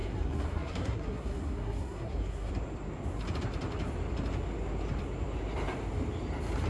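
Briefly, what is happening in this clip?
R179 subway train running at speed through the tunnel, heard from on board: a steady, loud rumble from the wheels on the rails.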